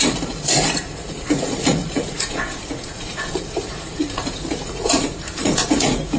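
A wire whisk scraping and clinking against a stainless steel bowl while stirring chocolate and butter as they melt. There is a sharp clink about a second in, then softer scraping, and a run of clinks in the last two seconds.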